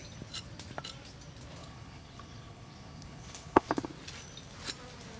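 Light clicks and taps of wooden utensils being handled over a wooden bowl, with one sharper knock about three and a half seconds in. Underneath is a faint outdoor background with thin high chirps.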